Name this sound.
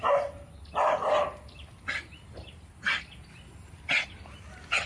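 dog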